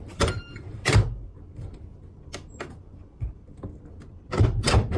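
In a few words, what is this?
pressure cooker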